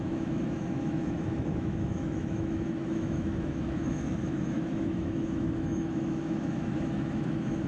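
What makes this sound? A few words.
jet engine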